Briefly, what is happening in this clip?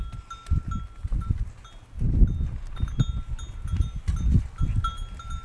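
Cattle grazing on dry straw, with a small bell ringing in short, repeated notes.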